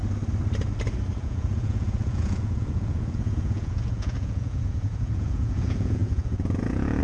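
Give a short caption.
ATV engine running steadily under load as the quad is ridden along a rough trail, with occasional knocks and clatter from the machine over the ground.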